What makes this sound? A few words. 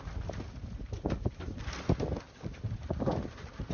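footsteps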